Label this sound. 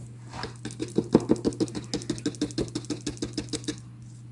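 heat gun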